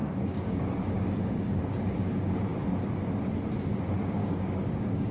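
Steady low rumble of a vehicle travelling at speed, heard from inside as it moves along.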